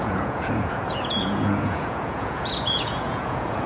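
Steady outdoor background noise with a few short, high bird chirps, about a second and a half, two seconds and three seconds in.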